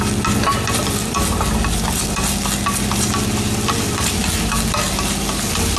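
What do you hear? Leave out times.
Minced shallot frying in a little oil in a small nonstick pan, stirred with wooden chopsticks: scattered pops and crackles and light taps over a steady low hum, as the shallot is fried until fragrant.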